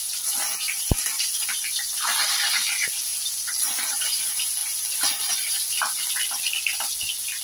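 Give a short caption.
Pork frying in hot oil in a wok: a steady sizzle with scattered crackles and pops.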